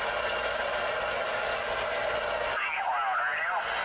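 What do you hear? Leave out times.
Ranger RCI-69FFC4 10-meter transceiver's speaker giving steady band static as the receiver is tuned across the band.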